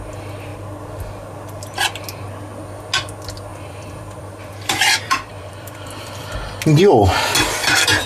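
A metal spoon scooping thick minced-meat sauce from a stainless steel pan and spreading it into a glass baking dish, with a few sharp clinks of the spoon against the pan and dish. A voice speaks near the end.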